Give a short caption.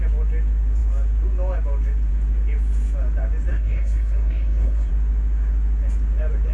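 A man talking over the loud, steady low drone of a boat's engine, heard inside the wheelhouse.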